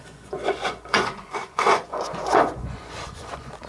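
Bent sheet-metal flashing being slid and pushed into an inside corner against plywood and foam, rubbing and scraping in short strokes, with one sharper clack about two and a half seconds in.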